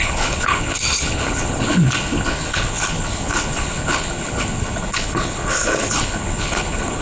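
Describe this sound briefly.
Close-miked chewing of a mouthful of fried noodles with raw bean sprouts and raw leafy greens.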